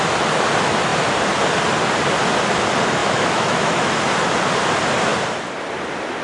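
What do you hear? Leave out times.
Rushing white water of the Oulanka river rapids, a steady roar of water noise.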